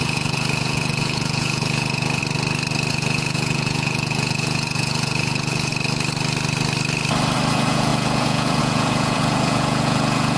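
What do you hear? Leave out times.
Small petrol engine of a portable water pump running steadily at constant speed while pumping water out of a ditch.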